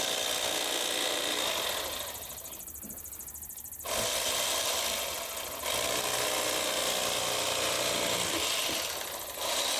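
Bubba electric fillet knife running in bursts, its reciprocating blades buzzing as they cut perch fillets off the skin. The buzz drops away for about two seconds after the first burst, then runs again with short dips.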